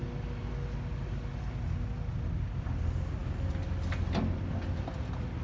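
Kobelco SK200 excavator's diesel engine running steadily under working load. About four seconds in, a bucketful of soil and clods drops into a steel dump-truck bed with a short cluster of thuds and clatters.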